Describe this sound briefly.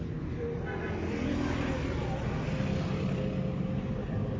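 Roadside street traffic: motor vehicle engines running steadily, mostly a low hum.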